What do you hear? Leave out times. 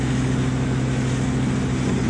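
Kubota LX2610 compact tractor's three-cylinder diesel engine running steadily with its PTO-driven front snowblower engaged.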